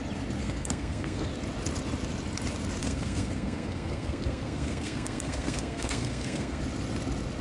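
Mint stems and leaves rustling and snapping as they are plucked by hand, in scattered small clicks, over a steady low rush of stream water.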